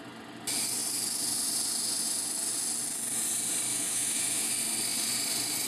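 Tiger eye stone on a dop stick ground against a spinning, water-wetted diamond wheel of a cabbing machine: a steady high grinding hiss that starts suddenly about half a second in and stops suddenly at the end.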